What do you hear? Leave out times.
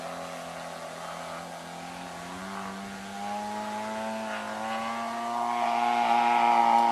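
The 120cc petrol engine of a Goldwing Corvus Racer aerobatic RC plane running in flight, its pitch rising and falling as it manoeuvres and passes.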